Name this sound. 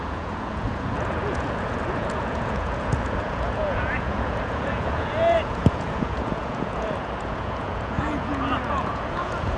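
players shouting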